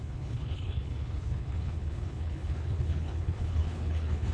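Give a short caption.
Steady low rumble of background noise.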